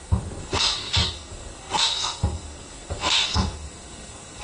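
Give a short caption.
Kitchen knife slicing raw squash into slivers on a cutting board.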